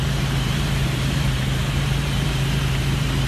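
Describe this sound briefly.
Helicopter engine and rotor noise heard inside the cabin in flight: a loud, unbroken drone with a strong, constant low hum.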